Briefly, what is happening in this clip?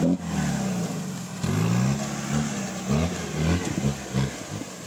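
Mahindra 4x4 jeep engine revving hard in repeated bursts.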